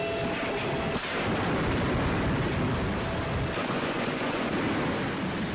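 Gunfire and explosions in combat: a loud, continuous din of shots, with a sharp crack about one and a half seconds in.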